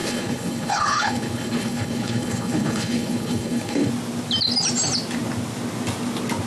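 A Zhu Zhu Pet toy chirping: a short warbling squeak about a second in, then a quick burst of high, wavering twitters near five seconds. A single thump comes just before the twitters, over a faint steady hum.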